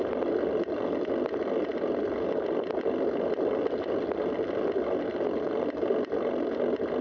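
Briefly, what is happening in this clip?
Steady, even rush of wind and tyre noise picked up by a bicycle-mounted camera while riding on a paved road, with no breaks or distinct events.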